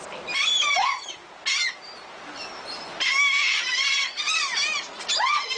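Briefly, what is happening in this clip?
A flock of gulls calling over one another: many short, overlapping calls, almost without a break, with a few brief lulls.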